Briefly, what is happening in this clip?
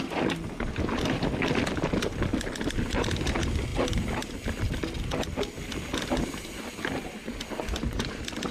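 Mountain bike riding down rough singletrack over roots and rocks: tyres rolling and the bike clattering and rattling with frequent sharp knocks, over a steady low rumble of wind on the handlebar-mounted microphone.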